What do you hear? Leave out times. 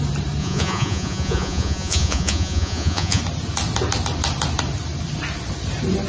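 Metal spoon clicking and tapping against a small ladle while grated potato is pressed into it.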